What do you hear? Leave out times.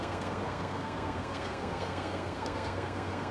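Cat 385C L hydraulic excavator's diesel engine running steadily, a constant low drone under a wash of machine noise.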